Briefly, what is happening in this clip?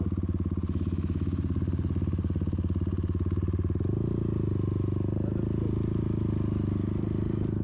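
Enduro motorbike engine running steadily loud, its note rising and falling with the throttle as the bike is ridden off-road, with a few knocks from the terrain.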